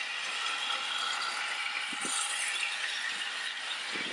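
Steam locomotive No. 461 and its carriages rolling slowly into a station, a steady mechanical running noise with a faint squeal held underneath. A few short low knocks come about two seconds in and again near the end.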